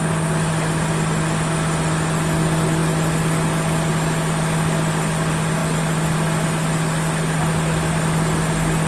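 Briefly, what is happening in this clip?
Crane engine running steadily while hoisting a suspended load, a constant low hum with no change in speed.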